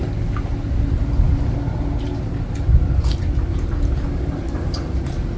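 People eating a meal: chewing, with scattered light clicks of utensils against bowls, over a steady low rumble.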